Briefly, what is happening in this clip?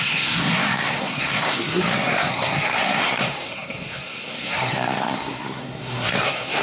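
Henseleit TDR radio-controlled 3D helicopter in flight: a steady motor and rotor whine, with the rotor blades' whoosh swelling and fading as it manoeuvres.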